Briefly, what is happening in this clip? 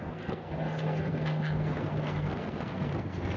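Supermarine Spitfire's piston engine droning as the fighter flies past overhead, a loud steady note whose pitch shifts a few times as it banks and pulls away.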